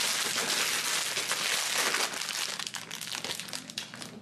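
Crinkling of a plastic tostada bag being opened and handled. It is loud at first and dies down over the last second or so.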